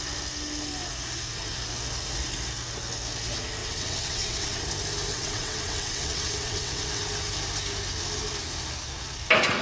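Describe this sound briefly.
Komatsu crawler bulldozer's diesel engine running at a steady low rumble as the dozer pushes a pile of soil.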